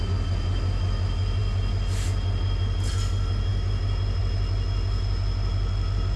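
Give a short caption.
A passenger train running.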